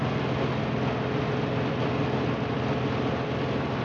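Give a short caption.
Small electric rice-milling (hulling and whitening) machine running steadily under load as paddy goes through it: a constant loud hum with a dense rushing hiss of grain and husk.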